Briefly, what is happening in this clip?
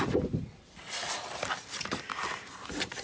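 Cardstock and tape being peeled and handled: faint, irregular rustling and crinkling of paper with a few light clicks.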